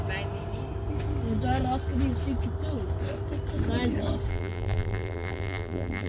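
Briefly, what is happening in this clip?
Indistinct voices over a steady low hum.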